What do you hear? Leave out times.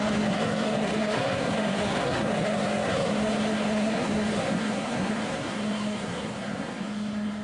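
CLAAS Lexion 8600 TerraTrac combine harvesting soybeans. Its 12.8-litre MAN D26 diesel runs with a steady hum under the rush of the threshing machinery and draper head.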